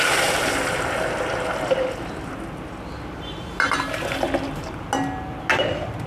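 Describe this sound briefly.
Sambar ladled into a steel pot of hot ghee tadka with red chilli, sizzling loudly as it hits the hot fat.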